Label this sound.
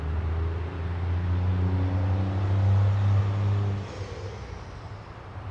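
motor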